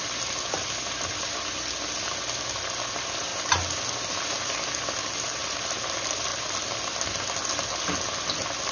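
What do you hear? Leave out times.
Chopped bell peppers, onion and tomato frying in oil in a pot, a steady sizzle.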